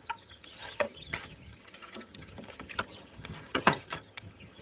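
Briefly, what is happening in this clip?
Scattered clicks and knocks of gear being handled.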